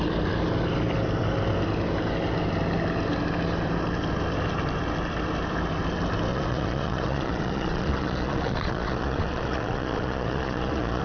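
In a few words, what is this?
outdoor ambience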